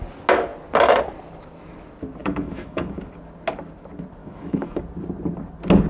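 Hard knocks and lighter taps of tools and hands on a PVC window sash as a new rubber weatherstrip gasket is fitted into its groove. Two sharp knocks about half a second apart come near the start, light clicks follow, and another hard knock comes near the end.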